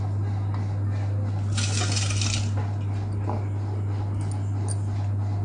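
A coconut laddu is set on a stainless-steel plate and the plate is handled, giving a brief metallic clatter about one and a half seconds in and a couple of light clicks near five seconds, over a steady low hum.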